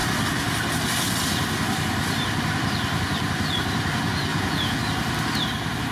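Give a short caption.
Steady low rumbling background noise with faint short chirps throughout.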